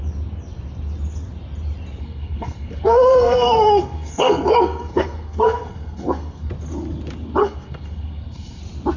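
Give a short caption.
A dog barks.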